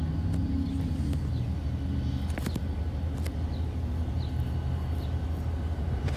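Diesel locomotive engine running with a steady low rumble, and two sharp clicks close together about two and a half seconds in.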